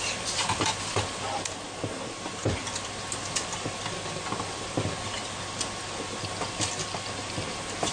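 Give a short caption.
Scattered small clicks and taps of fingers handling the Roberts R707 radio's plug-in circuit module, pressing it down and bending its wire leads against the board.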